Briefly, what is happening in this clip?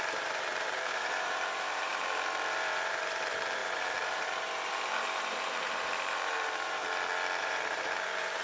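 Makita DJR188 18V brushless reciprocating saw cutting through a log with a long wood blade.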